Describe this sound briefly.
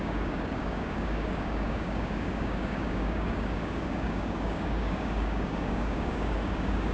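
Trains running over a steel railway bridge.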